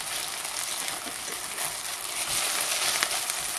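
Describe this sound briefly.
Cauliflower patties sizzling steadily as they shallow-fry in oil in a stainless steel pan. A few sharp clicks come from the metal spatula and spoon against the pan.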